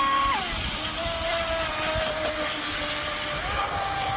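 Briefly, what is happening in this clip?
Electric motor of a radio-controlled speedboat whining at high speed as the boat planes across the water, with the hull's spray hissing.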